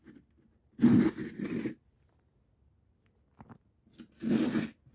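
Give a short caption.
Handling noise from a plastic Lego toy set being moved about.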